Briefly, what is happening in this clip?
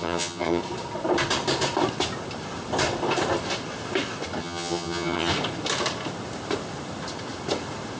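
Irregular metallic clinks, knocks and rattles as an engine hanging from a hoist chain is handled over the engine bay.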